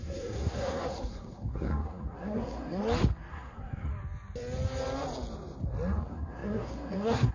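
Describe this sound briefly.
Snowmobile engine revving up and down again and again as the sled climbs and carves across a snowy slope, its pitch swinging in quick rises and falls.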